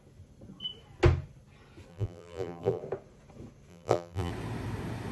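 Two sharp knocks, about a second in and about four seconds in, with light handling clatter between them; then a steady low hum and hiss starts suddenly a little after the second knock.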